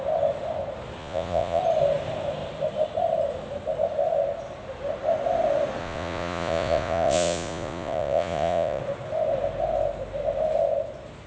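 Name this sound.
spotted dove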